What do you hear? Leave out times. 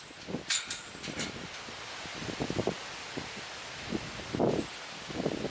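Aerosol spray-paint can hissing in short bursts as it sprays a metal gate.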